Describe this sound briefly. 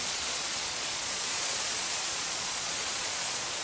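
Steady rush of a waterfall, water pouring down a rock face into a pool.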